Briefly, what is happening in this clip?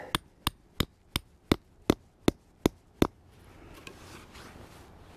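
A hammer driving a tent stake into the ground.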